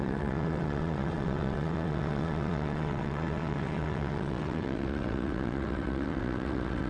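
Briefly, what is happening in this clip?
Just Aircraft Highlander light aircraft in cruise: a loud, steady engine and propeller drone with air noise, heard from inside the cockpit.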